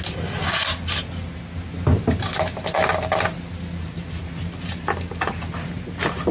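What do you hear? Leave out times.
Irregular clicks, taps and knocks of plastic being handled as a chainsaw's fuel cap is taken off, two-stroke fuel mix is poured in from a jerrycan through a cut-bottle funnel, and the cap is put back, with a steady low hum underneath.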